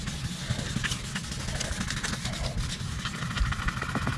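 2000-grit sandpaper rubbed by hand with firm pressure over a Hyundai i10's plastic headlight lens, a steady, fairly quiet scratching. It is the sanding stage of restoring a dull, weathered lens before polishing.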